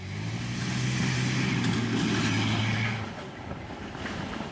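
1995 Chevy Blazer 4x4 driving past off-road, its engine running steadily. It grows louder over the first second and drops away after about three seconds.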